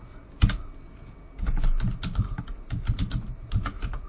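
Computer keyboard typing: a single key click, then a quick, irregular run of keystrokes through the second half.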